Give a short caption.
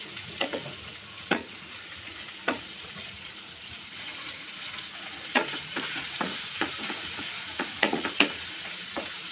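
Squid, onion and chilies sizzling in a nonstick pan while a wooden spatula stirs them, with a steady frying hiss and irregular sharp clicks of the spatula against the pan, more frequent in the later part.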